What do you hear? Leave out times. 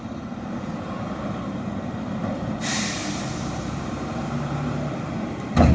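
Mack LEU garbage truck with a McNeilus front-loader body and Curotto Can: engine running steadily as it works the street.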